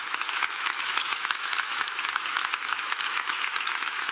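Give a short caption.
Audience applauding.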